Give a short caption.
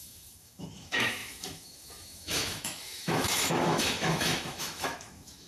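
Manual lever-type tubing bender being worked while bending steel exhaust pipe: a series of short metal creaks and clunks.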